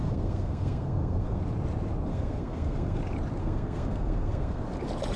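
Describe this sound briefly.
Wind buffeting the microphone as a steady low rumble, with choppy water lapping against a bass boat's hull and a few small knocks.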